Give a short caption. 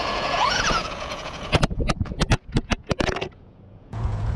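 Onboard sound of a radio-controlled buggy being driven hard on a track: its motor whines, rising and falling with the throttle, over tyre and chassis noise.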